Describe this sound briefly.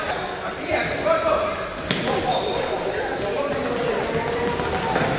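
Indoor futsal play on a hardwood gym floor: the ball being kicked and bouncing, sharp knocks echoing in the hall, with short high squeaks and players' shouts mixed in.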